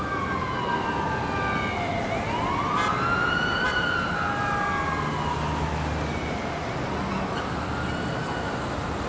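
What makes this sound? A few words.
siren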